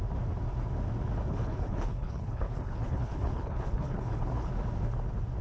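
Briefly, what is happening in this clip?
Steady wind buffeting the microphone of a camera on a moving road bike, a loud low rumble mixed with road noise, with a few faint clicks.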